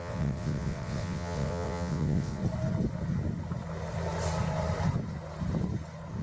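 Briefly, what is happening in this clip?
Heavy diesel earthmoving machinery running steadily with a deep engine rumble, from a bulldozer or dump truck working soil.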